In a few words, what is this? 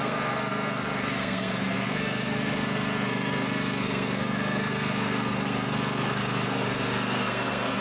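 garden tractor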